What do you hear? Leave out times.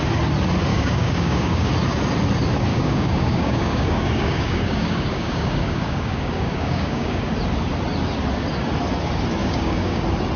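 Steady, busy city road traffic: a continuous mix of engine rumble and tyre noise from passing motor vehicles.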